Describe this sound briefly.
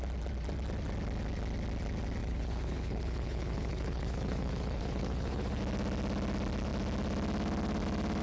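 The Milwaukee-Eight 128 V-twin of a Stage IV Harley-Davidson Fat Boy with an aftermarket exhaust, idling steadily with a deep, even rumble.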